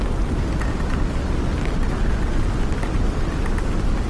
fallen tree, Piramida, Slovenia - creaking tree, umbrella